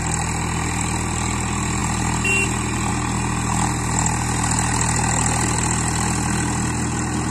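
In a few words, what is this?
tractor engine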